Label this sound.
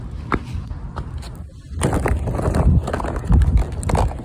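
footsteps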